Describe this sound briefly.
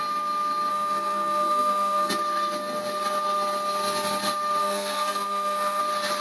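Haas CNC mill spindle at 12,000 rpm driving a 1/2-inch Destiny Tool Viper carbide endmill slotting aluminum under flood coolant: a steady pitched cutting tone over spraying coolant, with a few sharp ticks.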